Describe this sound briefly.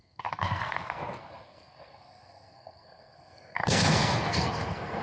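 Aerial firework shells bursting.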